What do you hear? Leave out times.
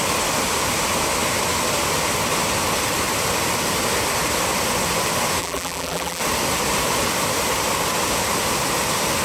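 Steady rushing of a small mountain creek spilling in short cascades over boulders and fallen logs.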